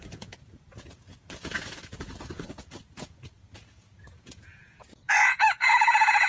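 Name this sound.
rooster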